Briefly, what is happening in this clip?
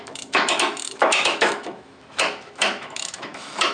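Ratchet tie-down strap being pulled through its spool and tightened by turning the spool with a socket wrench and 1-1/8-inch socket.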